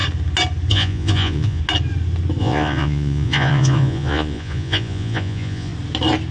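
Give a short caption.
Chopped garlic sizzling in bubbling butter in a wok, while a metal spatula stirs it, scraping and clicking against the pan again and again. A low steady hum runs underneath.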